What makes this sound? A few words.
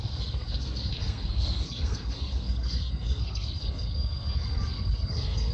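birds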